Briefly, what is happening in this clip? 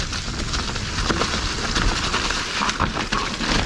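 Specialized Stumpjumper Evo Alloy mountain bike descending fast over a leaf-covered dirt trail: tyres rolling through dry leaves, wind rushing over the mic, and frequent clicks and knocks as the bike rattles over bumps.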